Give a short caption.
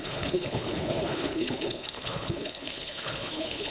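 Underwater scuba sound.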